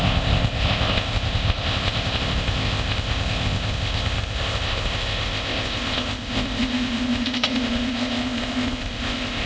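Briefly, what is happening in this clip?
Ford four-cylinder gas engine of a 1990 Hustler 400 front-deck riding mower running steadily as the mower drives across grass.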